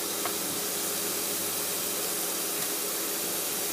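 Minced garlic sizzling in a frying pan, a steady hiss, as it is stirred with a silicone spatula and slowly browned.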